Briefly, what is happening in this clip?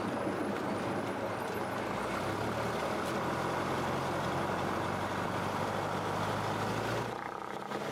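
A Cessna 172's piston engine and propeller running steadily, heard from inside the cabin.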